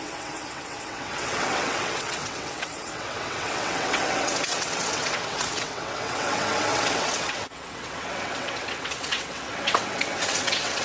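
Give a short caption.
A fallen tree being dragged along a dirt road by a line from a pickup truck, its branches scraping and cracking.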